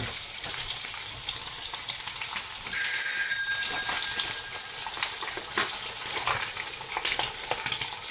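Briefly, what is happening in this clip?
Slices of chicken salami sizzling and crackling as they fry in a pan.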